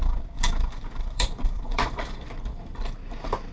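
Acrylic cutting plates with dies being rolled through a Stampin' Up! manual die-cutting machine. A faint steady rumble runs under four or five scattered sharp clicks.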